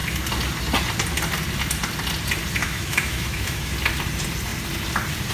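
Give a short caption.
Sliced mushrooms frying in oil and butter in a hot pan: a faint sizzle with scattered small crackles.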